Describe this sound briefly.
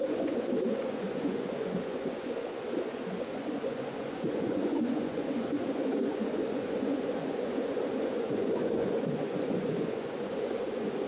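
Underwater recording of air bubbling out of sea-walker diving helmets.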